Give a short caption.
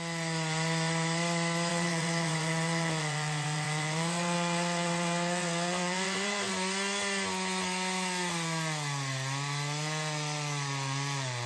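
Ported Neotec NH843 chainsaw (a Husqvarna 543XP clone, two-stroke, base gasket deleted) running at full throttle while cutting through a log.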